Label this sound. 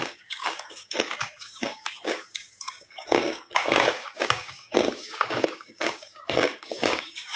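ice chewing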